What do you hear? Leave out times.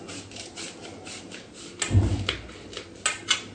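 Kitchen knife scoring set ginger barfi on a stainless steel plate.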